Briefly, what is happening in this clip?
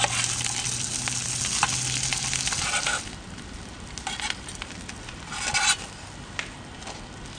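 Bread toasting in a small frying pan on a compact gas camp stove.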